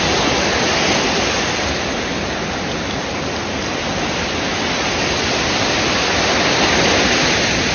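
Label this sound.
waves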